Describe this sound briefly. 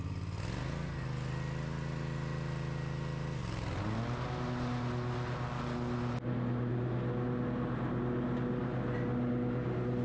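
Toro TimeCutter 75750 zero-turn riding mower's engine running.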